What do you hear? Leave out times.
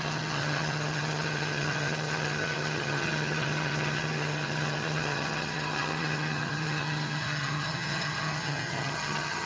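Tormach PCNC 1100 CNC mill cutting aluminium with a roughing end mill under flood coolant: a steady spindle and cutting whine over coolant splashing.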